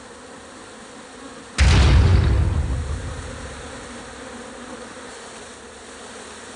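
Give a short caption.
Honeybee colony buzzing in a steady hum at the open hive.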